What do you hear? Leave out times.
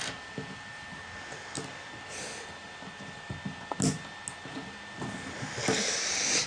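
K'nex plastic rods and connectors being handled and snapped together: scattered sharp clicks.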